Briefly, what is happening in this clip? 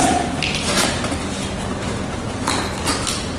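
Cardboard box being opened by hand: short scrapes and rustles as the flaps are pulled apart.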